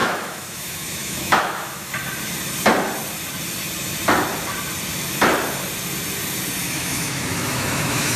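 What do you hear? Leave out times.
Sledgehammers striking a red-hot firebox plate in turn, flanging its corner by hand.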